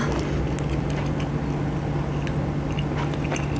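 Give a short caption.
Close-miked chewing of thick charcoal-dough pizza crust, with many small crunches and wet mouth clicks scattered throughout, over a steady low hum.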